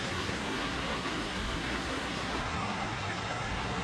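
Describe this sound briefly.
Water spilling over a low concrete weir, a steady rushing hiss.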